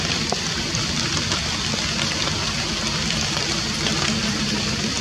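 Steady outdoor forest background hiss with many faint scattered ticks, like light patter on leaves, and one brief thin chirp about half a second in.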